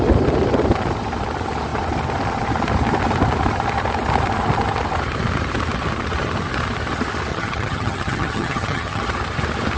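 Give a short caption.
Fishing boat's engine running steadily while the boat is underway, with water rushing past the hull.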